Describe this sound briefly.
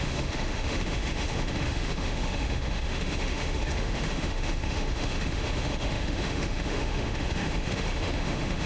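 Empty coal gondolas of a freight train rolling past close by: a loud, steady rumble of steel wheels on the rails, with repeated clicks as the wheels cross rail joints.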